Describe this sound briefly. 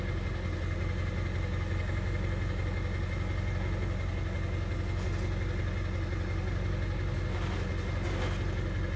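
A truck engine idling steadily.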